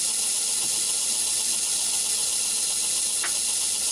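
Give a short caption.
Myford ML7 lathe running steadily with its spindle at about 460 rpm: an even mechanical drone with a thin high whine over it.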